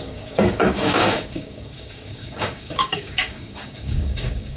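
Eggs being cracked against a mixing bowl: a few sharp knocks in the first second or so, then lighter clicks around three seconds in.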